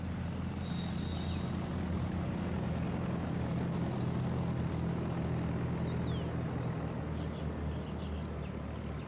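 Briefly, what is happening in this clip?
Outdoor ambience in three parts. It opens with a loud, low rumbling noise, drops suddenly to a quiet stretch with scattered bird chirps and insect ticks.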